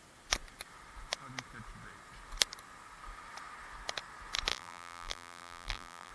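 Irregular light clicks and taps from an action camera's housing being jostled as it is carried. A faint steady tone joins about two seconds in.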